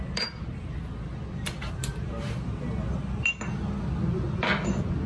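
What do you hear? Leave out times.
Metal workshop parts set down one by one on a steel bench: a series of sharp clinks and knocks.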